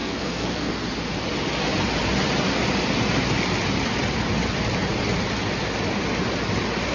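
O gauge model passenger train running on tubular three-rail track: a steady rumble of metal wheels on rail, swelling slightly in the middle as the blue locomotive and cars pass.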